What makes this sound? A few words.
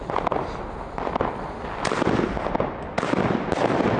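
firework battery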